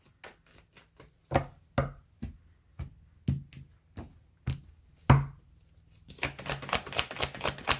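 A tarot deck being shuffled by hand: scattered single taps and flicks of the cards for about six seconds, then a quick, continuous clatter of shuffling near the end.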